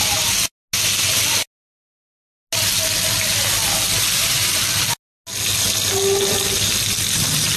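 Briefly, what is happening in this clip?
Fish sizzling as it shallow-fries in hot oil in a pan, a steady hiss cut by three short silent gaps.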